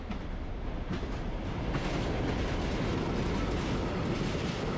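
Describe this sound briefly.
Log train of empty timber wagons hauled by Class 37 diesel locomotives running through at speed.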